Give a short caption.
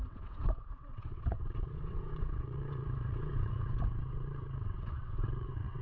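Pit bike engine running while being ridden, its pitch rising and falling as the throttle opens and closes. Short knocks and rattles come from the bike over the rough track.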